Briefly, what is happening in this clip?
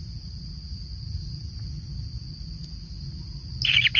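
Kingfisher nestlings begging in the burrow.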